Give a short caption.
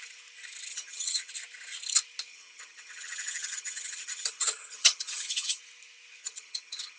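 Steel scribe scratching lines into layout fluid on a knife blade, with the blade and scribing gauge sliding on a flat plate: light scraping strokes in stretches, with a few sharp clicks.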